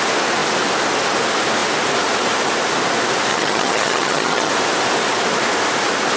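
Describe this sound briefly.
Mountain stream rushing over boulders in small cascades of white water: a loud, steady, even rush with no change.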